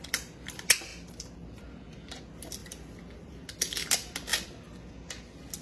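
Duct tape being torn and pressed down to fix a plastic stick onto a cardboard paddle: scattered sharp clicks and crackles, the sharpest about half a second in and a small cluster about three and a half seconds in.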